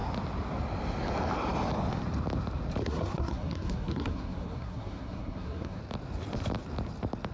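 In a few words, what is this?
bicycle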